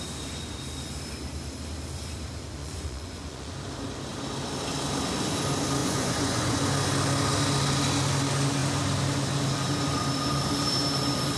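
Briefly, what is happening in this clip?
Kansas City Southern and Union Pacific diesel-electric freight locomotives running across a steel truss bridge close by.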